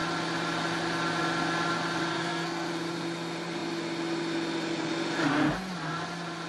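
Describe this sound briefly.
Vitamix blender motor running steadily below full speed with a constant hum, churning heavy cream that has whipped and is now just about separating into butter and buttermilk.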